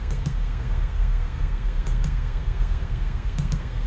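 Computer mouse button clicking three times, each click a quick press-and-release pair, over a steady low hum.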